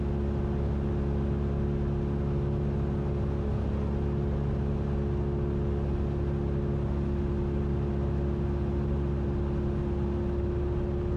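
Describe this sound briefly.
Cessna 172's piston engine and propeller running steadily in flight, a constant-pitch drone with a rush of air underneath.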